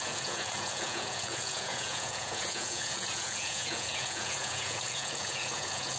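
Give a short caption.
Wet red-chilli and coriander paste frying in hot oil, a steady sizzling hiss as it is stirred, with a steel ladle now and then clicking and scraping against the pot.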